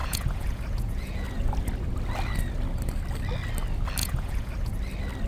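Wind rumbling on the microphone outdoors, with a few faint short bird chirps and light clicks scattered through.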